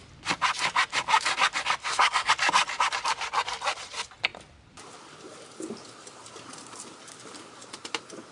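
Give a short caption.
Cordless drill working into a wooden frame.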